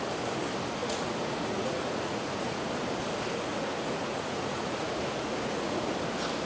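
Heavy rain falling steadily, an even hiss with a couple of faint ticks.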